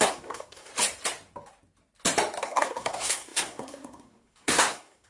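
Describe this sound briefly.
Pump-action X-Shot Ninja foam dart blaster being worked and fired over and over.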